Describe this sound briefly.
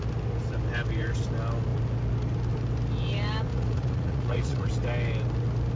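Semi-truck's diesel engine droning steadily in the cab at highway cruising speed, a loud unbroken low hum, with faint indistinct voices over it.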